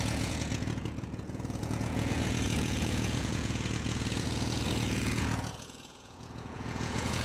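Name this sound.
engine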